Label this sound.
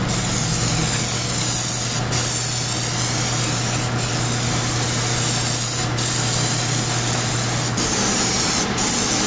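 spray can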